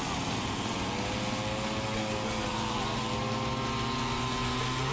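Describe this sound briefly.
Several small two-stroke moped engines running together, each at its own pitch, the pitches wandering as they are throttled.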